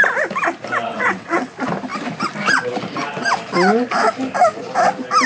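A litter of 17-day-old Labrador retriever puppies whimpering and squeaking, with many short, high cries that rise and fall and overlap one another.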